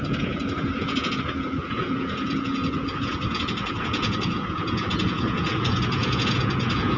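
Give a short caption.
Passenger train coach running along the track, heard at the coach window with rushing air, and a steady high tone throughout.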